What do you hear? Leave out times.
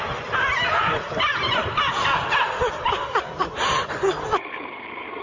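People laughing and snickering in short bursts.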